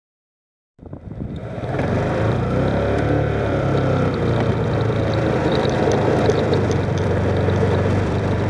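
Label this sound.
motorcycle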